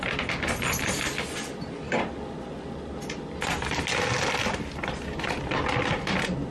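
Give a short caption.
A bag of almond flour crinkling and rustling as it is handled and tipped to pour into a glass measuring cup, with light clicks and taps throughout.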